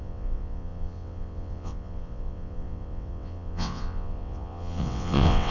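Low, steady engine and road rumble heard inside a moving car, with a couple of faint clicks. About five seconds in come sudden loud thumps and a surge of noise, as the car's dashcam view is jolted into a blur.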